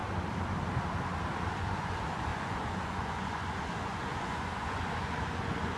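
Steady low hum and hiss of background noise, with no bangs or thunder claps.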